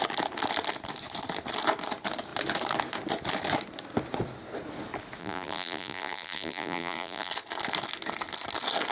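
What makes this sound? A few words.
card packs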